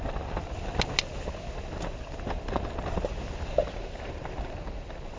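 Strong wind buffeting the tent and the microphone, a steady low rumble. A couple of sharp metallic clinks about a second in as the cooking pot and spoon are handled.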